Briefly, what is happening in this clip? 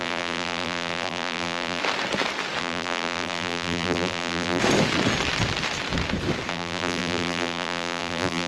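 Steady rain falling on the camp, a dense even hiss.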